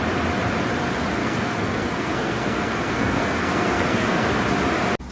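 Automatic conveyor car wash tunnel running: wrap and top brushes spinning, a loud steady rushing noise with a faint whine. Near the end it cuts off suddenly to a much quieter hum.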